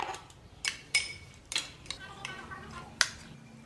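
Kitchen knife knocking and scraping on a wooden cutting board and clinking against a ceramic bowl: about five sharp knocks and clinks, some with a short ring, the loudest a little after three seconds in.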